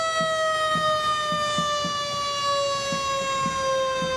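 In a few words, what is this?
siren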